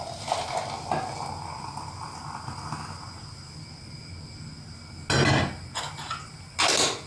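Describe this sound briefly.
Boiling water poured from a steel kettle into a Turkish teapot to brew tea, a faint trickle that rises slightly. Later come several sharp metal clanks as the steel teapot and kettle are set down and stacked on the gas hob.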